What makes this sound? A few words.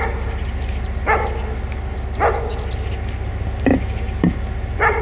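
dog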